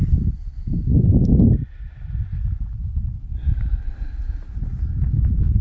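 Wind buffeting the camera microphone: an uneven low rumble that swells about a second in and then eases.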